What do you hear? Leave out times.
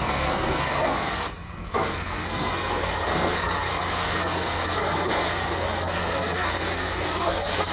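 High-pressure wand of a self-serve car wash spraying water onto a pickup's bodywork: a loud, steady hiss with a low hum underneath.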